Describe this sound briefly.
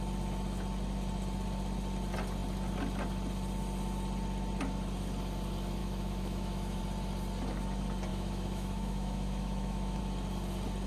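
Mahindra 1626 compact tractor's diesel engine running at a steady speed, with a few brief knocks.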